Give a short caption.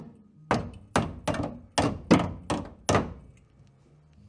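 Hand hammer striking the rusted sheet steel at the front corner of a 1964 VW Beetle's floor pan to knock out the old metal.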